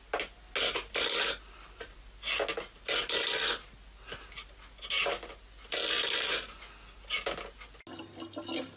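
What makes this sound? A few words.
bowl, tap water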